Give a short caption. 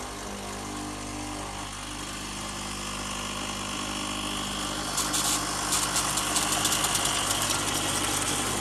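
Espresso machine hissing from its hot-water wand as the valve is opened.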